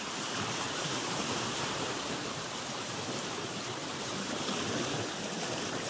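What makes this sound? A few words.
waves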